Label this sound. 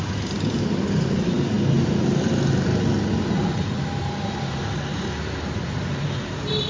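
background noise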